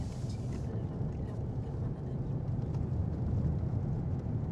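Pickup truck's engine and tyres heard from inside the cabin, a steady low rumble, while it descends a steep mountain road held back in a low gear by engine braking. A brief hiss in the first second.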